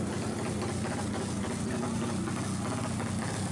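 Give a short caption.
A 350 cc drag bike's engine idling loudly.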